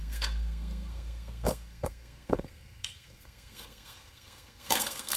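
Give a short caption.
Scattered metallic clicks and knocks of a long-handled 10 mm socket wrench working the bolts loose on a Yamaha Xeon scooter's engine side cover.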